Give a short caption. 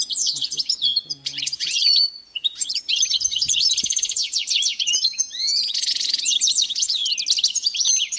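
European goldfinch singing.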